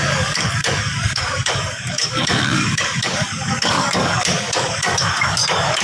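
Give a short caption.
Light metal-on-metal tapping: a steel rod held against a repacked wheel bearing is struck over and over to drive the bearing home into a Foton Tornado's rear hub.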